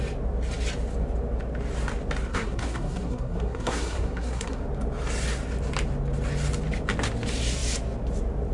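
Plastic shrink wrap crinkling and rustling in short, irregular bursts as it is peeled and handled.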